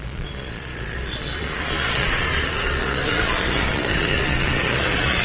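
City street traffic: the engines and tyres of passing motorbikes and cars, a steady rumble that grows louder about one and a half seconds in.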